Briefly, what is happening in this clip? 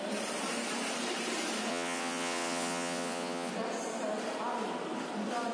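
Public-address announcement at a railway station: a voice over loudspeakers, echoing under the platform roof, over a steady din of station noise.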